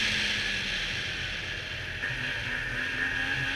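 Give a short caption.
Snowmobile engine running at trail speed, its pitch rising and falling as the throttle is opened and eased, over a steady hiss.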